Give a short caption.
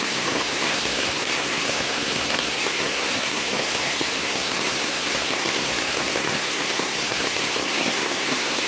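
Rain falling steadily onto standing water and the leaves of a shrub: a dense, even hiss of countless drops splashing.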